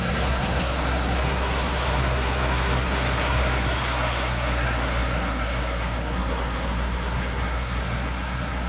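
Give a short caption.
A heavy engine running steadily at a low, even idle.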